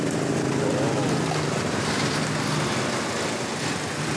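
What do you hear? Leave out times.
A small engine or motor running steadily, a low hum with a few faint clicks over it.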